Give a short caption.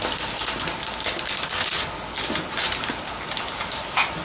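Baking parchment rustling and crinkling in irregular bursts as hands smooth it and handle a thin wooden rolling pin, with a few light knocks.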